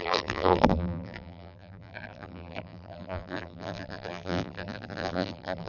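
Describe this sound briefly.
Stiff clear plastic blister packaging being pried apart and handled by hand.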